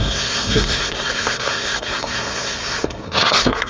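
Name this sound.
fishing reel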